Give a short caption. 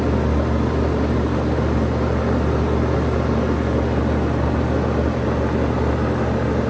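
2002 Bard 3-ton wall-mounted heat pump running in heat mode: a steady low hum from the compressor under the even air noise of its fan.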